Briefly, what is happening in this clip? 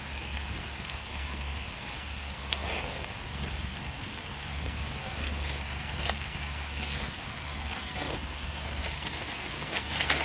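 Food sizzling steadily in a pan over campfire coals on a high heat, with a few scattered crackles from the fire.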